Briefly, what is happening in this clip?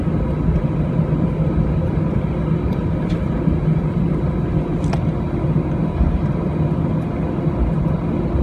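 Steady cabin rumble of an Airbus A320-200 heard from a seat over the wing, with its jet engines running at an even, low power, with no spool-up. A low hum and faint whining tones sit over the rumble.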